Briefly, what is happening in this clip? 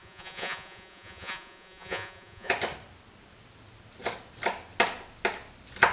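Large kitchen knife chopping red onion on a wooden cutting board.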